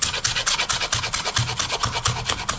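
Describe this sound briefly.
Kitchen knife chopping fresh coriander on a plastic cutting board.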